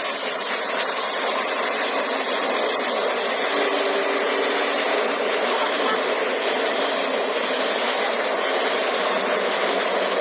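A passenger train's coaches rushing past close by at high speed, a loud, steady rush of wheels on rail and moving air.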